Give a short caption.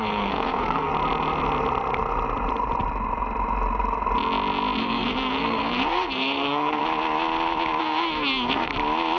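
Motocross dirt bike engine heard close up, revving up and dropping back again and again as the rider accelerates, shifts gears and backs off.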